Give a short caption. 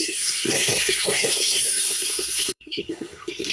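Dry papery skin of a red onion crackling and rustling as it is peeled off by hand with a knife.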